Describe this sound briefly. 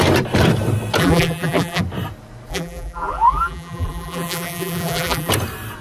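Irregular mechanical clicks and clunks of a VHS cassette player starting playback.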